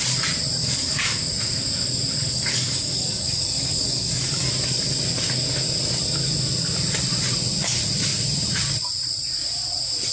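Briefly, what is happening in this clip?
Steady high-pitched insect chorus, with scattered clicks and rustles.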